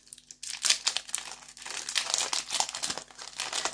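Foil Yu-Gi-Oh! booster pack wrapper crinkling and tearing in the hands as it is ripped open, a dense, irregular crackle that is busiest from about a second in.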